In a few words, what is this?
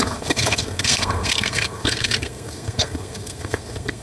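tool handling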